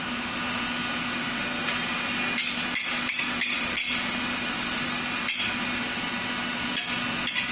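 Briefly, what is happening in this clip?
Metal wok spatula scraping and knocking against the wok.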